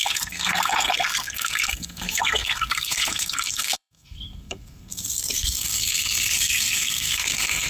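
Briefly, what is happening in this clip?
Raw chicken pieces being washed by hand in a basin of water. A steady rush of water comes first.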